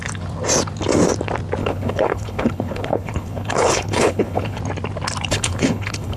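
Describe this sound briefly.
Close-miked eating.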